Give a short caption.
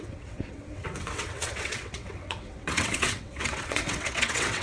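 Plastic packaging and a bag crinkling and rustling as they are handled and pulled out of the dryer drum, in irregular short crackles.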